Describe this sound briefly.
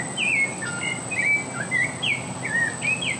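Many birds chirping and calling together in the trees, a dense run of short, quick chirps throughout, over a steady high-pitched tone.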